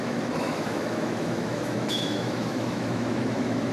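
Wall air-conditioning unit running with a steady hum, and a brief click about two seconds in.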